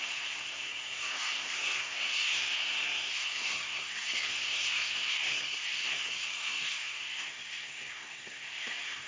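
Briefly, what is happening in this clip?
Thick masala frying in hot oil in a metal wok, sizzling steadily while boiled jackfruit seeds are stirred through it with a spatula. The spatula scrapes the pan now and then, and the sizzle swells in spells.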